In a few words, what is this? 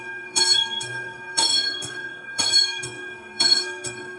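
crossing bell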